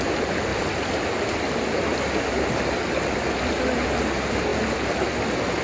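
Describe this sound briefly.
A shallow, rocky river rushing steadily over riffles and small rapids: a continuous, even water noise.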